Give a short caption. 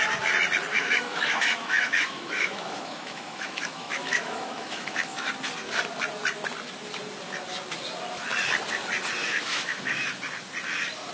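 Domestic ducks quacking in a poultry yard, a dense run of irregular calls, with turkeys among the flock.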